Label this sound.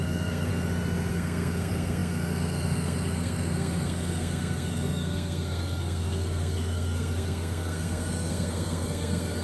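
paver engine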